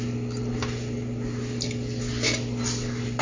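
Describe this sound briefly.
A steady low hum.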